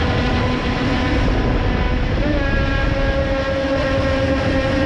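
Twin electric motors of a Dumas S Type 45 radio-control boat whining steadily under way, the pitch stepping up slightly about halfway through, over a constant rush of water and wind noise.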